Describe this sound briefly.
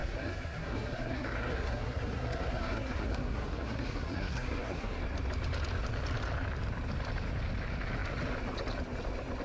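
Wind rushing over an action camera's microphone, with mountain bike tyres rolling and rattling on a dirt trail during a fast descent.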